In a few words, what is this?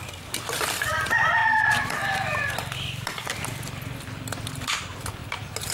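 hatchet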